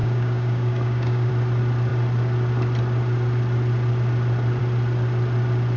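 Steady low electrical hum over a constant hiss, with a couple of faint clicks about a half and two and a half seconds in.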